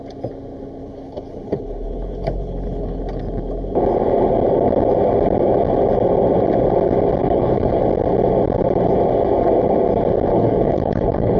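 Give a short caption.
Car interior road noise in heavy rain: a steady rushing of tyres on a wet road and rain on the windscreen, with scattered light clicks.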